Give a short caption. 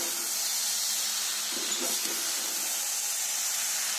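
Pork and daikon leaves sizzling steadily in hot oil in a wok as they are stirred with a spatula.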